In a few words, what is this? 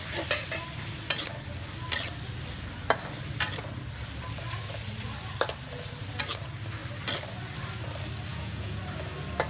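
wok stirring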